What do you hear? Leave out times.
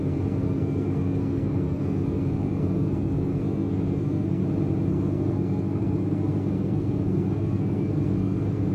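Rear-mounted Cummins ISBe 185 inline-six turbo-diesel of a Materfer BU1115LE city bus, heard from inside the passenger cabin while the bus is under way. The engine runs steadily with its pitch slowly rising.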